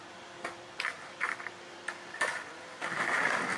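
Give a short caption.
Skateboard on rough concrete: a few sharp clacks as the board is put down and pushed off.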